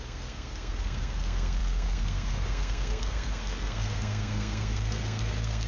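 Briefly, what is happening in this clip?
Steady rain falling: an even hiss with scattered ticking drops.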